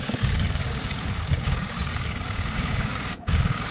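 400-grit sandpaper on a home-made guided sharpener rubbing along a rusted knife blade at about 20 degrees, a steady rasping scrape as the rust is ground off, with a brief break a little after three seconds in.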